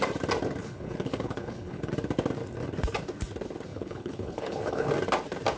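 Two Beyblade Burst spinning tops whirring and grinding on a plastic stadium floor, with sharp clicks as they hit each other and the stadium wall. The rattle is loudest right after launch and again about four and a half to five and a half seconds in.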